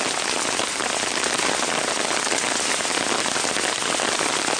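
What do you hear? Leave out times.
Torrential rain pouring down on the tracks and ballast, a steady, dense hiss.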